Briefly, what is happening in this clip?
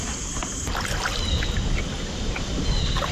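Kayak paddling: paddle blades dip and splash in the water against a steady low rumble of wind on the microphone.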